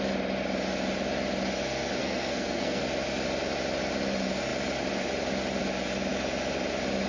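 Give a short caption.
Water-cooled Zenoah G300PUM two-stroke engine on a GoPed Sport running steadily at high revs with no load while its WT-668 carburetor is tuned.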